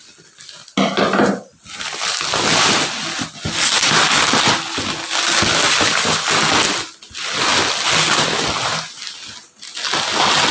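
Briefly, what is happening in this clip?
Bubble wrap and plastic packaging crinkling and rustling as it is pulled off a cardboard box.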